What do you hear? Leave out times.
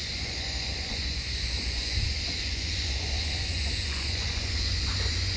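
Steady high-pitched chorus of insects buzzing without a break.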